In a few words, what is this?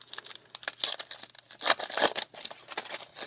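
card pack wrapper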